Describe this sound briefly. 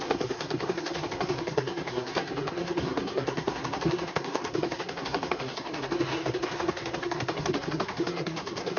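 CNY portable computerized embroidery machine stitching a design: a rapid, even clatter of needle strokes over a steady motor hum.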